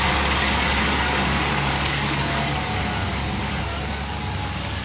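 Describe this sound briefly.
Kubota M6040SU tractor's four-cylinder diesel engine running steadily under load as it drives a rotary tiller through wet paddy mud.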